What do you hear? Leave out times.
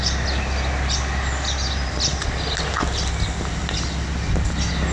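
Small birds chirping in short, high calls scattered throughout, over a steady low hum.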